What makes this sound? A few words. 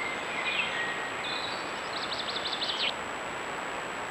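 songbird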